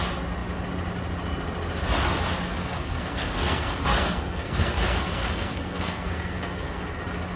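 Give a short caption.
Engine of a brand-new Peterbilt front-loader garbage truck running steadily as it pulls up and idles.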